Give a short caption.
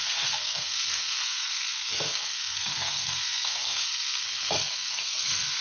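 Diced taro frying in chilli sambal in a wok, a steady sizzle broken by the irregular scrape and knock of a spatula stirring and tossing the pieces.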